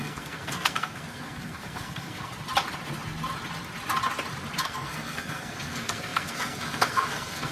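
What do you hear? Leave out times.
Hailstones pattering down, with a continual hiss and many irregular sharp ticks of stones striking glass and hard ground, heard from behind a window.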